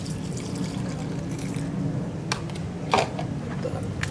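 Lime juice poured from a plastic tub onto chopped vegetables and fish in a bowl, splashing as it runs in. Two short knocks come about two and a half and three seconds in.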